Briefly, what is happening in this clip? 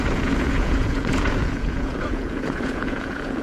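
Wind buffeting the microphone as a 2021 Giant Trance X 29 full-suspension mountain bike rolls down a dirt downhill trail, with a steady rumble of tyres on the ground and scattered knocks and rattles from the bike over bumps.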